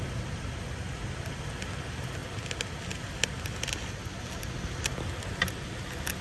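Heavy rain falling in a steady rush, with about ten sharp taps of drops striking the window scattered from about one and a half seconds in.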